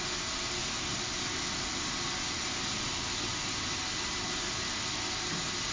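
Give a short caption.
Steady mechanical hiss of a running machine.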